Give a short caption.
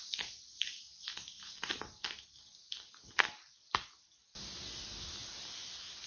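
Shaving cream on a microphone: soft, irregular crackling and squishing clicks.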